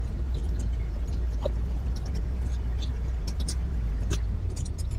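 Can-Am four-wheel off-road vehicle being ridden, heard as a faint, steady low engine rumble with a few light clicks.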